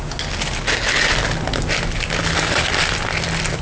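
Lens paper crinkling and rustling in the hands as it is handled and rubbed over a glass microscope slide to wipe off immersion oil, a faint scatter of small crackles.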